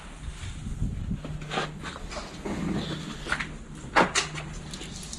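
Scattered knocks and scrapes of a sheet of OSB board being handled and shifted aside from a broken glass doorway, with the sharpest knock about four seconds in.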